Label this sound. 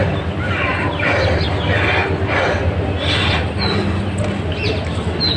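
breathing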